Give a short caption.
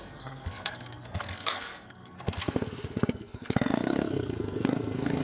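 Motomel X3M motorcycle's single-cylinder engine pulling away and accelerating, its pitch rising and falling again and again as it revs up through the gears. Before the bike gets going there are a few knocks and a lower running sound.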